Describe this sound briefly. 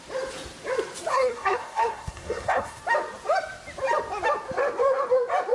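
A pack of dogs barking continuously in short, rapid calls.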